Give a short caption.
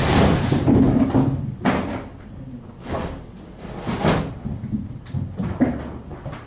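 Kittens at play.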